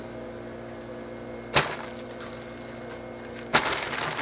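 A single sharp crack about two seconds in, then a dense run of crinkling and rustling near the end as hands rummage in a paper bag.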